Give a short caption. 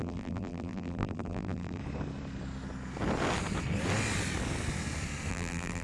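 Honda motorcycle engine running at road speed, with wind noise over the microphone.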